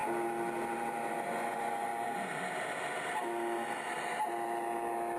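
Air horn from a radio-controlled model semi-truck's sound module, sounding as a steady multi-note chord: a long blast of about three seconds, a short one, then another long one starting about four and a half seconds in.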